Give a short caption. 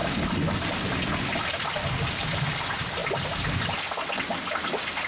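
Steady rain falling, with close drops ticking sharply on nearby surfaces. A low rumble of thunder comes a couple of times.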